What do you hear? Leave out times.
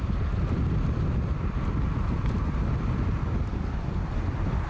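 Steady low rumble of wind and road noise from a car moving along an asphalt road.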